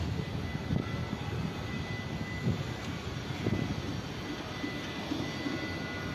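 Steady low rumble of distant urban background noise with a faint high steady tone, and a few soft knocks.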